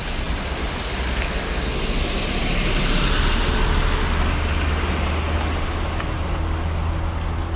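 Road vehicle going past: a steady low rumble with a hiss that swells and fades about two and a half to four and a half seconds in.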